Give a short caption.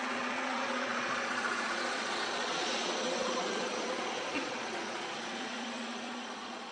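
A vehicle passes on the road.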